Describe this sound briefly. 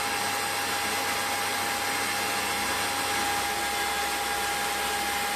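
CNC milling machine spindle running while an end mill cuts pockets into a brass plate.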